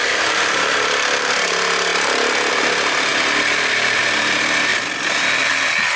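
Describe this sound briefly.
Cordless reciprocating saw running steadily as it cuts through black ABS plastic pipe.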